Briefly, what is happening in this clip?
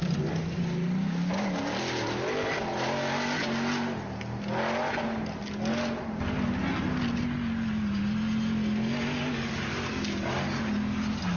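Ford Raptor pickup's V8 engine revving hard, its pitch repeatedly rising and falling as the truck slides on gravel, over a hiss of tyres on loose gravel.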